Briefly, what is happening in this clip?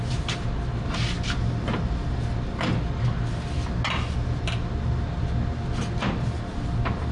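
A handful of sharp clicks and knocks as hands handle the casing of an LG split air conditioner's outdoor unit, over a steady low machine hum with a faint steady high tone.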